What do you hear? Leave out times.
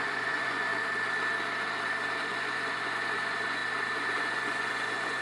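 Fiorenzato All Ground flat-burr espresso grinder running steadily, grinding the last beans at its finest, Turkish-fine setting, with a steady high whine over the grinding noise.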